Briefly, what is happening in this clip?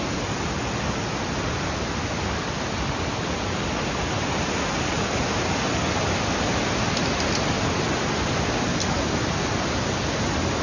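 Fast mountain river running over boulders in white-water rapids: a steady rush of water.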